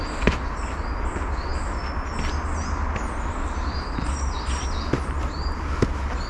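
Small birds chirping, many short high notes one after another, over a low steady rumble, with a few sharp footsteps.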